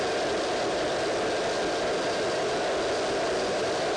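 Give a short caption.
Home-built twin-turbocharger gas turbine running on propane: a loud, steady rush of combustion and exhaust with a faint high whine from the spinning turbo wheels over it.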